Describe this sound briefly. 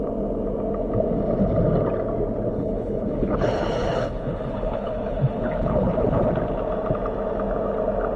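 Underwater recording of a scuba diver breathing.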